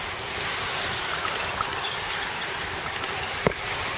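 A bunch of racing road bikes passing close by: a steady rush of tyres on tarmac and air, with a few sharp clicks.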